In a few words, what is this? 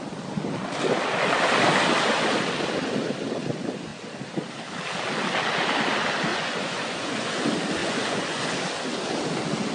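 ocean waves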